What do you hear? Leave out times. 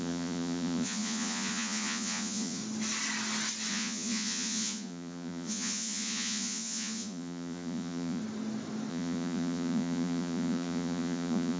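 Compressed-air spray gun spraying a primer coat in several bursts of hiss.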